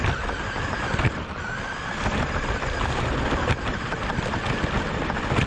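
Onboard sound of a radio-controlled car running over grass: a steady rumble of the tyres and chassis with wind on the microphone, a faint motor whine that rises and falls, and a few sharp knocks as the car bounces.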